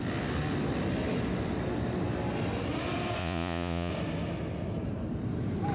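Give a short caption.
Sport motorcycle engines held at high revs, with tyre smoke rising from one bike as from a burnout. The sound is a loud, unbroken din that echoes under a low roof.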